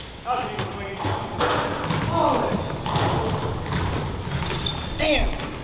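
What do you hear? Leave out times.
A basketball being dribbled on a hardwood gym court, its bounces mixed with players' voices in the gym.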